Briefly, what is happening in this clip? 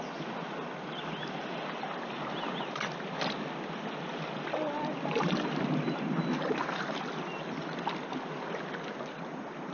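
Shallow river flowing over gravel, a steady rush of water, with a few splashes as a small child's feet step in the shallows.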